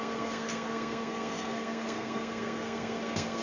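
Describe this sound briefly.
TIG welding machine switched on and idling with a steady electrical hum.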